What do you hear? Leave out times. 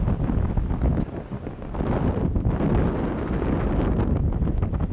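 Wind buffeting the microphone in gusts over the wash of surf on the beach, with a few light clicks and knocks.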